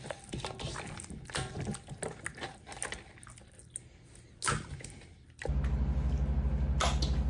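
Soft wet squishing and light clicks of hands turning pork steaks in a stainless steel bowl of vinegar-and-seasoning marinade, with one sharper click about four and a half seconds in. Near the end a steady low hum sets in.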